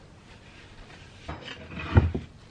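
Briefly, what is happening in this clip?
Kitchen handling sounds: scattered knocks and clatters of utensils and dishes.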